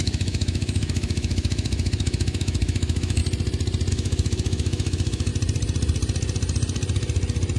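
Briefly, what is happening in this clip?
A small engine running steadily at an even speed, a low drone with a fine rapid pulse.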